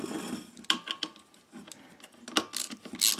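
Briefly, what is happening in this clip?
Socket ratchet clicking in quick runs as a bolt is tightened through a rubber isolator foot, a wrench holding the nut. Light metallic clinks of the tools are mixed in.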